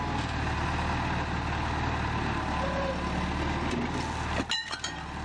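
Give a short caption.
2001 John Deere 410G backhoe's 4.5-litre four-cylinder diesel engine running at a steady speed.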